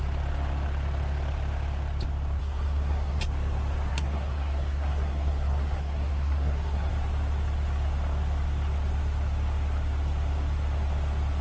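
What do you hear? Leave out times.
Cessna 152's four-cylinder Lycoming O-235 piston engine running steadily at low power, a loud even drone with a strong low hum.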